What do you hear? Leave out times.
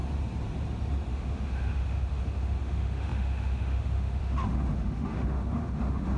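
Cessna 172's piston engine and propeller running steadily at low power, a low drone heard inside the cabin as the plane rolls on the ground.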